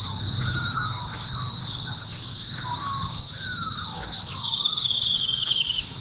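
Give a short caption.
Steady high-pitched insect chorus running without a break.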